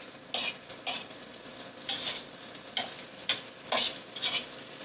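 Metal utensil scraping and clinking against a metal frying pan as chicken and vegetables are stirred, in about nine short, irregularly spaced strokes.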